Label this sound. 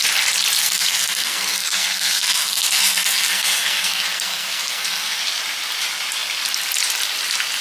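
stirring food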